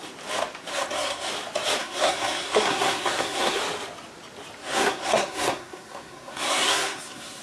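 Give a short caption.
A razor blade clamped to a wooden block slicing through the edge of a goat-skin rawhide drum head as the block is slid along the tabletop: irregular scraping and rubbing, with some sharp ticks now and then.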